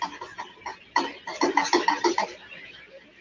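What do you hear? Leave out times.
A man's voice speaking in two short phrases over a quiet background.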